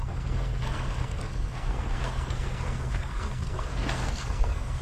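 Wind buffeting the microphone in a steady low rumble, over water rushing and splashing along the hull of a sailboat under way.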